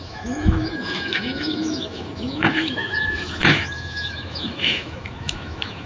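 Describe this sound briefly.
Scattered clinks and knocks of kitchen utensils being handled during food preparation.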